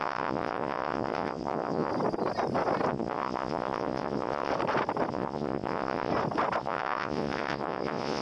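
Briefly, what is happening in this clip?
Wind blowing across the microphone, a loud, steady rushing noise.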